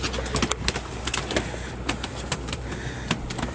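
Boat engine running steadily, with many sharp, irregular knocks and clatters over it.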